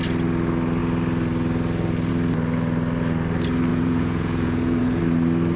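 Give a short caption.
Petrol engine of a walk-behind rotary lawn mower running steadily, its pitch sagging briefly a couple of times.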